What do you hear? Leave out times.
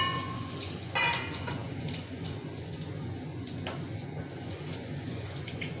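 Green chillies and curry leaves sizzling in hot coconut oil in a metal kadai.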